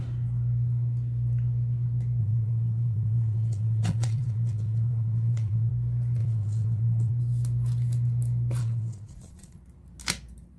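Small scissors snipping at the plastic wrap of a tablet box: a few sharp snips, the loudest two close together near the end. Under them a steady low hum runs until it stops about nine seconds in.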